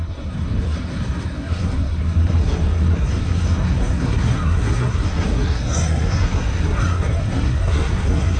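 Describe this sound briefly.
Norfolk Southern freight train passing close by.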